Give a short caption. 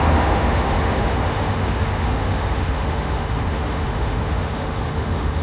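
Insects, likely crickets, chirping in a steady, rapid even pulse throughout.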